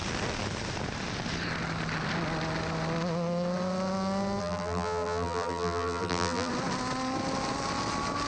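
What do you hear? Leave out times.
Formula 3 race car engine heard from the cockpit, revving hard and climbing in pitch again and again, with a quick drop at each upshift.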